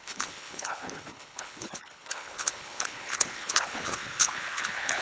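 Running footsteps, light quick strikes at about three a second.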